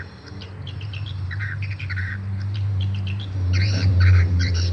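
Swiftlet calls: quick clusters of twittering chirps that grow busier and louder about four seconds in, over a steady low hum.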